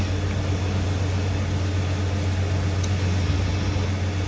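Komatsu PC210-8 excavator's diesel engine idling with a steady low hum.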